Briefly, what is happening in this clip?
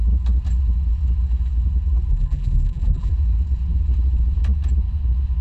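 A sport-fishing boat's engines run with a steady low rumble, mixed with wind and water noise. A few sharp knocks sound now and then.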